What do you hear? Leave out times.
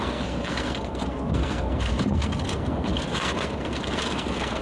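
Inside a car creeping forward at low speed.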